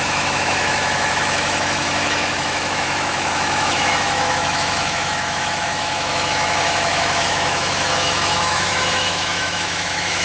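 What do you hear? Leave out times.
Horizontal band resaw running, with a steady machine hum carrying several steady tones as a board is fed on its conveyor under the pressure rollers.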